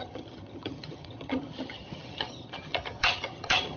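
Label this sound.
water pouring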